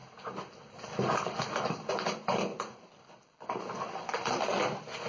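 Cardboard shipping box being torn open and handled: irregular ripping, scraping and rustling of cardboard as the flaps are pulled back and the contents drawn out, with one sharp rip about two and a half seconds in.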